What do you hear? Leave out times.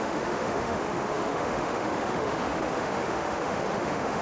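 Steady rushing of a fast whitewater river running through rapids, an even, unbroken roar of water.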